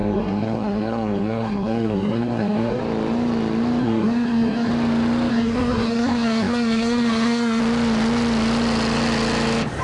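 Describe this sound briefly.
Diesel GMC Sierra pickup's Duramax V8 engine at full throttle pulling a weight-transfer sled.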